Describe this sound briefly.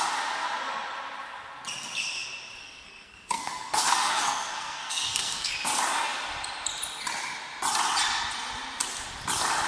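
Frontenis rally.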